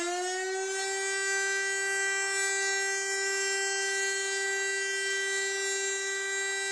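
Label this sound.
siren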